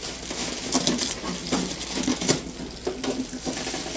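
Plastic garbage bag rustling and crinkling in irregular short crackles and clicks as a boxy stereo is worked into it.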